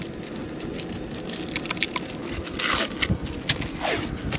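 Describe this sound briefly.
Plastic wrapping being peeled off and crumpled, an irregular run of crackles and crinkles.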